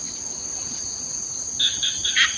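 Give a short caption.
A steady high-pitched drone of insects.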